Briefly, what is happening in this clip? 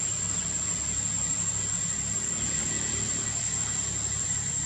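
Steady, high-pitched insect drone that holds one unbroken tone, over a low steady rumble.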